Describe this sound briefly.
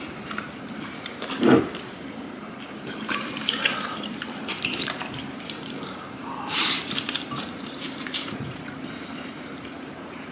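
Close-up eating sounds from cream pasta and pizza: soft chewing and small mouth sounds, with scattered light clicks of a fork and spoon against a ceramic bowl, over a faint steady hum.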